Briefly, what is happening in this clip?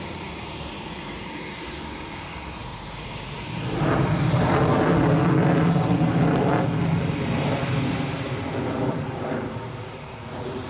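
Eurofighter Typhoon's twin EJ200 turbofans running on the ground, a steady jet engine noise with a high thin whine.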